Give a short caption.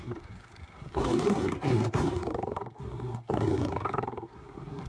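Lion roars.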